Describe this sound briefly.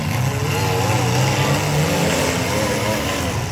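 Engines of several mid-size demolition derby cars running and revving together, a loud steady drone whose pitch wavers up and down as the drivers throttle.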